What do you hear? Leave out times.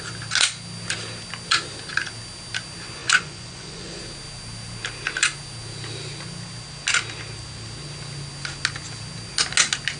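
Sharp metal clicks and clacks as a new replacement part is worked into the open steel receiver of a stripped Mossberg 590 Shockwave 12-gauge shotgun. The clicks come irregularly.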